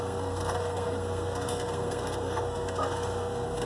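A cooking spoon stirring melted butter sauce in a stainless steel pot, giving a few light, irregular clicks against the pot over a steady hum.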